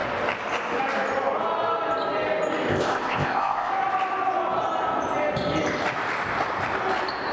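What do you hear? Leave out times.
Basketball bouncing on a sports-hall court during play, with voices of players and spectators calling out across the hall.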